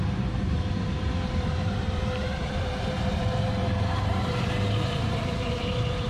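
Electric RC mono speed boat running out on the water: a faint motor whine that rises and falls in pitch as the boat turns, over a steady low rumble.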